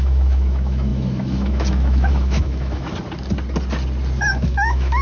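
Newborn husky puppies squeaking: four or five short, high whimpers near the end, hungry cries before nursing, over a steady low hum.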